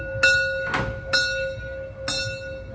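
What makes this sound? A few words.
bell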